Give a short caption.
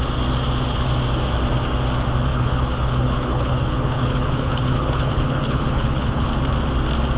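A car driving at speed on a wet highway, heard from inside the cabin: a steady low drone of engine and tyres on the wet road, with no change throughout.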